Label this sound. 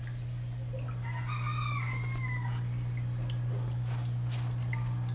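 animal call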